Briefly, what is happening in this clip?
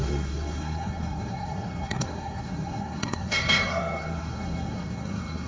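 Tractor engine running steadily.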